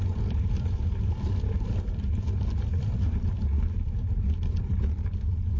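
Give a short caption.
Wind buffeting and tyre noise on the microphone of a GoPro mounted under the saddle of a moving road bike: a steady, dense low rumble.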